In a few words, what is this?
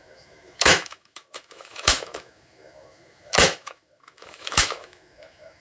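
dart blaster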